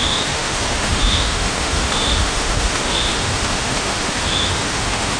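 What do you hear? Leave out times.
Gentle rain falling steadily.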